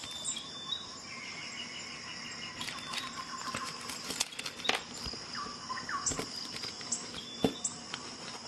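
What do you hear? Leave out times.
A steady high-pitched insect chorus, with scattered light clicks and taps throughout.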